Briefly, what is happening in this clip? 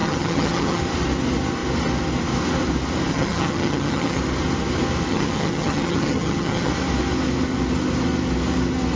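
1983 Ford F700's 6.1L V8 gas engine running steadily at idle.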